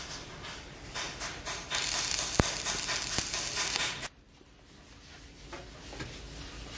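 Welding on a steel tube-to-disc joint: a loud, even hiss for about two seconds that cuts off abruptly, with fainter clatter of metal parts being handled before it.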